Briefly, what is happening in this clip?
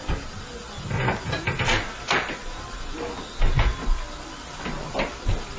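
Stomping footsteps on the floor of the apartment above, heard through the ceiling.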